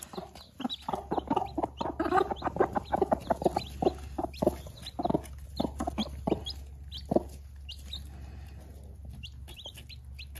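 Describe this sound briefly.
Mother hens clucking rapidly over food with their chicks, the food call hens use to draw chicks to something to eat.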